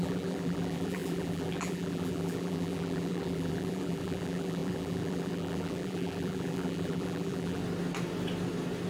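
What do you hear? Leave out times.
A steady low hum from a running household appliance motor, with a few faint light taps now and then.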